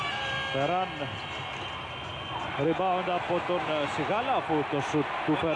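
A man's commentary voice, broken by a pause, over the steady noise of an arena crowd.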